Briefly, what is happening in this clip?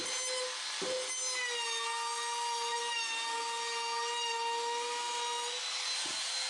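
Handheld trim router running with a steady high whine as its chamfer bit cuts a bevel along the edges of wooden pallet runners. The pitch sags briefly each time the bit bites into the wood.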